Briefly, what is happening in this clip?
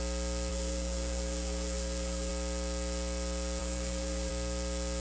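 Steady electrical mains hum, a low buzz with many even overtones over a faint hiss.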